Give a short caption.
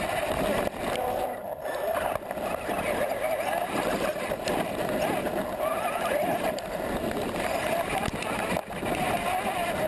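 Traxxas E-Revo brushless RC truck driving over grass and dirt, picked up by a camera on the truck: a steady, wavering run of motor and drivetrain noise with a few bumps, which starts and cuts off abruptly.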